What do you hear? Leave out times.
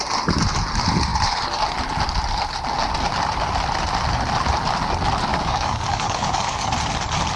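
Hooves of a large troop of ridden horses clip-clopping on a paved road as the column walks past, many hoofbeats overlapping without a single beat.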